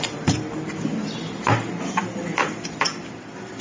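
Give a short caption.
Light, irregular clicks and taps of an aluminium precision screwdriver handle and its metal bits being handled in a plastic tool case with a foam tray, about eight in all.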